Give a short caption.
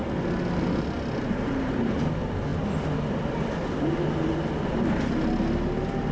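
The Isuzu Erga 2PG-LV290N3 city bus's diesel engine and drivetrain running, heard from inside the bus. The engine note rises and falls several times as the bus speeds up and slows, over a steady road rumble.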